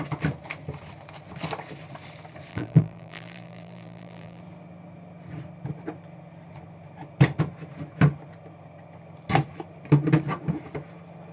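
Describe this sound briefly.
Plastic shrink-wrap rustling and a cardboard card box being handled: irregular taps, clicks and scrapes as the box is unwrapped, its lid lifted off and the cards slid out. A steady low hum runs underneath.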